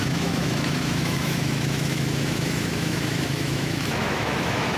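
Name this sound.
vehicle engine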